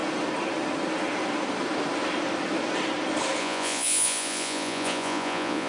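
Welded steel tube roll forming mill line running: steady, loud mechanical noise with a brief high whine a little past the middle.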